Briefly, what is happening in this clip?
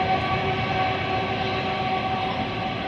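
Freight train of loaded ore wagons rolling past at a distance: a steady rumble with a thin held whine, slowly fading.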